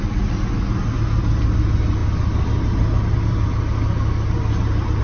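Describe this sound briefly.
Subaru Forester's flat-four boxer engine idling steadily, heard from inside the cabin.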